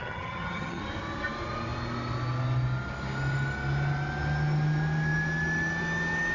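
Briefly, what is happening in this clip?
Garrett TPE331-6 turboprop engine on an automatic cold start.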